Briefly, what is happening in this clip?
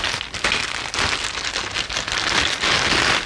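Clear plastic kit parts bag crinkling irregularly as hands open it and pull out black plastic parts trees.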